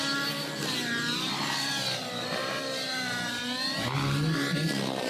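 Radio-controlled nitro helicopter with a YS 120 glow engine flying aerobatics. Its engine and rotor whine rise and fall in pitch as it manoeuvres, and the sound gets louder about three and a half seconds in.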